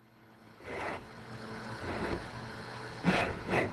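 The print bed of a PowerSpec i3 Plus 3D printer being slid forward by hand along its rods with the motors disabled: a steady rolling rumble that builds over the first second, with two louder bursts near the end.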